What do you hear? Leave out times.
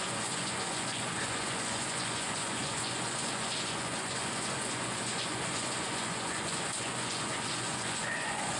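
Water running steadily from a bathtub tap and splashing in the tub.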